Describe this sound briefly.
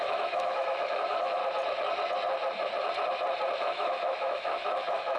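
HO scale model steam locomotive running, a steady mechanical whirr from its motor and drive, heard up close from a camera riding on the train.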